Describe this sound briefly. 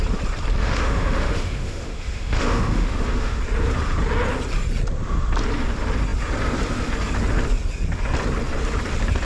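Wind buffeting an action camera's microphone over the tyre and chassis noise of a mountain bike being ridden on a dirt trail.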